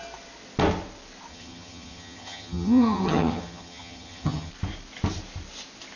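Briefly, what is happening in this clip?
Kitchen cabinet door being swung and knocked shut by a baby's hand: a click.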